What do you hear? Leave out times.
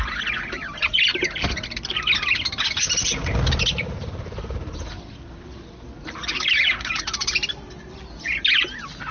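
A flock of budgerigars chirping and chattering, many short high calls overlapping in irregular bursts, with a few louder outbursts.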